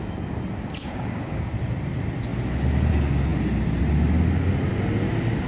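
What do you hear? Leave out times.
Road traffic: passing cars running steadily.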